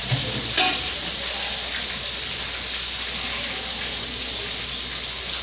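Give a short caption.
Food sizzling as it fries in a pan: a steady hiss, with a few light knocks.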